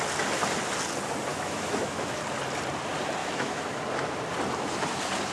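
Ocean surf washing and breaking against rocky sea cliffs, a steady rush of water, with wind buffeting the microphone.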